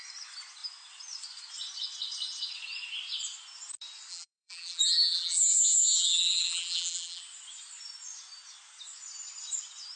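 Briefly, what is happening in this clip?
Several songbirds singing: a busy mix of high chirps and fast, even trills, some calls louder than the rest.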